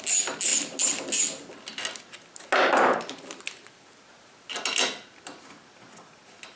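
Quick, even clicking, about four a second, of a ratcheting hex driver turning socket head flathead screws into a steel bracket; it stops about a second in. A short scrape follows, then a softer handling noise.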